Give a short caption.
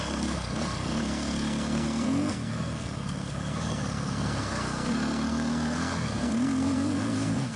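KTM enduro dirt bike engine under riding load on a dirt trail, revving up and backing off over and over.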